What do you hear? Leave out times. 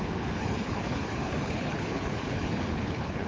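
Steady roar of breaking ocean surf, even and unbroken.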